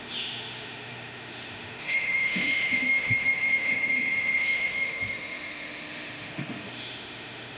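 A small metal altar bell rung about one and a half seconds in, with a sudden bright high ringing that holds for about three seconds and then slowly fades away.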